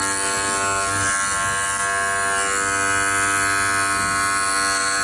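Wahl Bravura 5-in-1 clipper with its blade on the 40 setting, running with a steady buzz as it trims the hair along the edge of a dog's ear leather.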